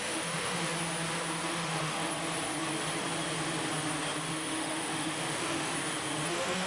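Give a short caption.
Large octocopter drone's propellers running in a steady multi-tone hum as it hovers.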